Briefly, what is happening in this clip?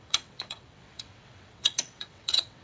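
Irregular sharp clicks and taps of small hardware, about a dozen, as nuts are fitted and tightened onto the bolts of a drag-chain bracket.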